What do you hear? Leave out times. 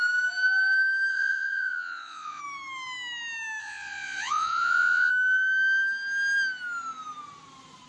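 London Fire Brigade fire rescue unit's siren on a slow wail as it turns out to a call.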